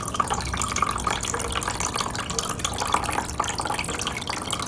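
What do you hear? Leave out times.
Water from a small tabletop fountain trickling and splashing down its rock-like tiers into the basin.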